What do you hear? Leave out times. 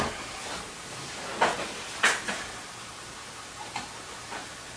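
A few sharp clicks and knocks from the new soft top's front latches being worked against the windshield frame.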